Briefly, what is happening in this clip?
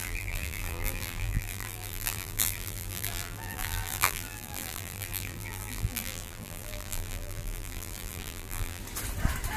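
Rooster crowing several times, each crow a drawn-out call that rises and falls, with footsteps and a low steady hum underneath.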